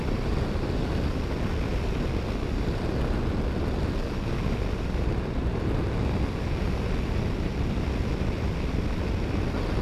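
Motorcycle cruising at a steady road speed: a constant rush of wind on the microphone mixed with engine and road noise, with no changes in pitch or sudden sounds.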